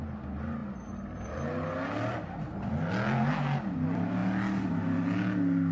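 Off-road race truck's engine revving hard, its pitch rising and falling several times as the throttle is worked, louder in the second half.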